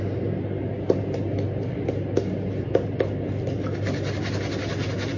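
Zenith silvertip badger shaving brush scrubbing lather onto a bearded cheek: a rapid scratchy swishing, brisker from about four seconds in, with a few small clicks.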